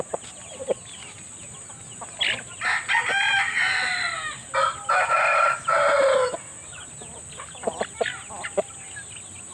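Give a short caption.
Gamefowl roosters crowing.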